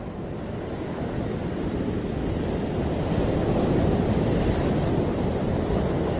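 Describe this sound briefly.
Sea waves surging and washing against a stone breakwater and rocks, with wind buffeting the microphone.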